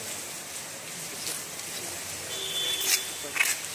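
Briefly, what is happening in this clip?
Background voices over street traffic noise.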